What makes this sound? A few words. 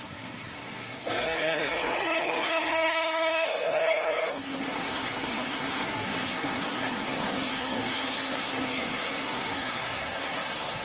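freight train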